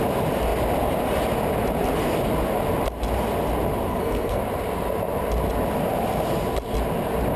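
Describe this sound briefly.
Steady rolling noise of a bicycle riding along a concrete bridge sidewalk, picked up by a handlebar-mounted camera, with traffic passing alongside. Now and then a sharp click or knock from the bike and its mount going over bumps.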